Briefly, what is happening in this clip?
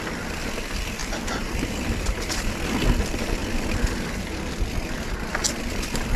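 Mountain bike riding down a rocky trail: tyres running over rock and gravel with frequent knocks and rattles from the bike over bumps.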